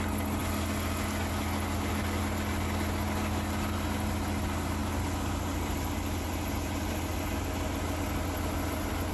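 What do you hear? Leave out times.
Paccar MX13 diesel engine of a Peterbilt 389 truck tractor idling steadily.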